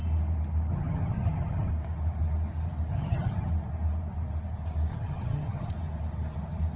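Aloo paratha frying in oil on an iron tawa over a steady low rumble, with a few light spatula scrapes as it is turned.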